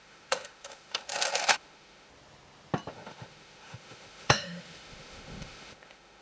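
Metal clinking and rattling of a vertical grill spit with wire skewer prongs as it is handled. Later comes one louder clank with a short metallic ring as the spit goes into its stand.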